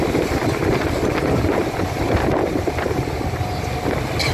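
Steady rumble of a boat's engine under wind buffeting the microphone, with a brief higher-pitched blip near the end.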